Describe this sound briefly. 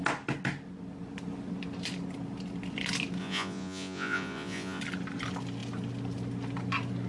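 Sharp clicks and knocks of eggs and kitchenware being handled over a frying pan at the stove.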